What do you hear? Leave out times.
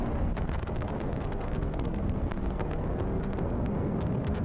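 Heavy wind buffeting on the microphone while riding a BMW K1200 motorcycle at highway speed, with its engine running steadily underneath.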